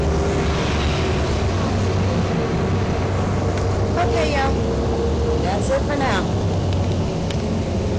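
City bus running along the road, heard from inside the passenger cabin: a loud, steady low drone of engine and road noise.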